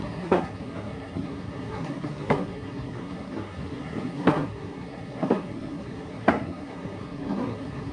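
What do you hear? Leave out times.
Indesit IDC8T3 condenser tumble dryer running: a steady hum from the motor and drum.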